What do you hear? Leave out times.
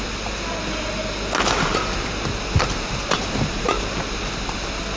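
Badminton rally.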